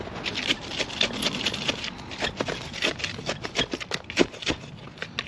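Dense, irregular crackling and scraping as a plastic plant pot is worked and squeezed to free a root-bound plant whose soil has set rock-hard.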